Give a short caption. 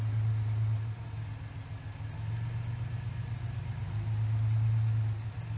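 Dump truck engine running steadily under load while its hydraulic hoist raises the tipper bed, a low even hum that swells and eases a few times.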